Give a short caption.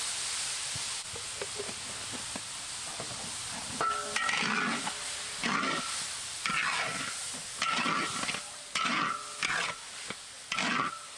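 Diced carrots and green beans sizzling in a large metal wok.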